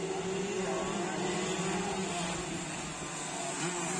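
A pack of two-stroke Yamaha F1ZR race motorcycles running at high revs as they approach. The engine pitch dips and climbs again near the end.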